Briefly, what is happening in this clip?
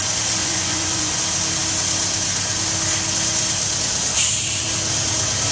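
GE C40-9W diesel-electric locomotive's 16-cylinder engine working hard under load, hauling a dead freight train up a steep grade.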